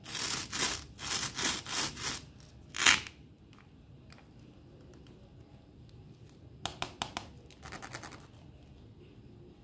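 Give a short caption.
Velcro pads on a plastic toy corn cob rasping as the two halves are rubbed and pulled apart.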